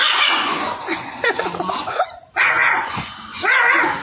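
Small dog barking at a person in a wolf mask, in four loud bursts less than a second apart.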